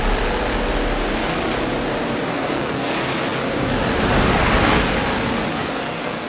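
Trailer sound-design effect: a rushing, rumbling noise that swells about four and a half seconds in and then fades out.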